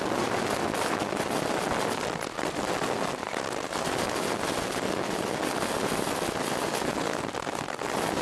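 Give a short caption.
Wind buffeting the microphone of an open street go-kart on the move, mixed with the kart's engine and road noise, heard as a steady, dense crackling rush.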